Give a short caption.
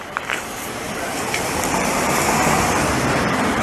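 A vehicle passing along the street.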